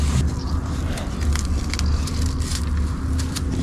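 A steady low rumble with scattered light clicks and rustles as an electric fence rope is pulled across and fastened to a post. The clicks are strongest about two seconds in.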